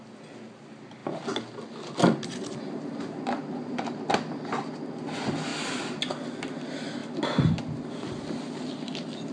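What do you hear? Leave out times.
Someone eating cereal: a spoon clicking and knocking against a bowl, with chewing and rustling handling noise close to the microphone.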